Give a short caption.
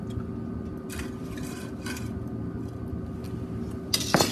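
A frying pan knocking and clinking against the wire grate of a charcoal shichirin as it is set down and shifted on it. There are a few separate metal knocks.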